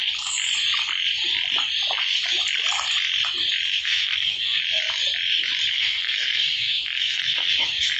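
A steady chorus of frogs calling, a dense pulsing trill. Under it come the soft splashes and bill-sifting of domestic ducks dabbling in shallow muddy water.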